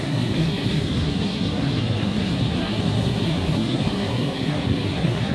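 Rough surf breaking steadily on the shore, mixed with wind buffeting the microphone.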